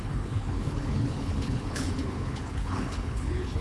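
Steady low background rumble, with a few faint clicks and brief murmured voices near the end.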